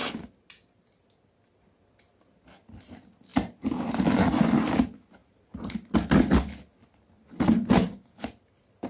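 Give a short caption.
A cardboard carton being handled and opened by hand: irregular crinkling, rustling and tearing of its packaging, coming in short bursts with brief pauses between them.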